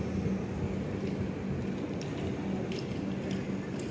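Passenger train of LHB coaches rolling slowly past on the adjacent track, a steady rumble with a constant low hum and a few light, sharp clicks.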